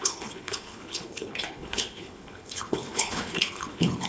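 A person chewing a mouthful of food with the mouth sounds plain: irregular wet smacks and clicks, several a second.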